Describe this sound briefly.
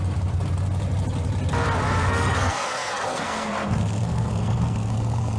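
Drag-racing first-generation Chevrolet Camaros' V8 engines held at high revs through burnouts, a loud steady drone as the rear tyres spin.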